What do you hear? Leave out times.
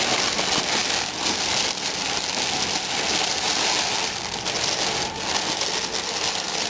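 Clear cellophane crinkling continuously as it is wrapped around a gift basket and gathered and twisted at the top by hand, a dense run of small crackles.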